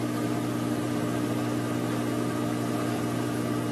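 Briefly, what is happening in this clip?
Steady hum of running reef aquarium equipment, with a light even hiss.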